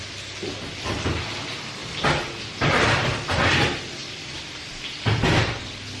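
Kitchen oven door being opened and a tray of roasted vegetables handled, a few short scraping clatters, then the door shut with a sharp thump about five seconds in.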